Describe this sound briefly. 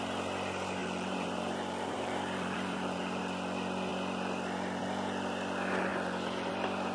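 An engine running steadily.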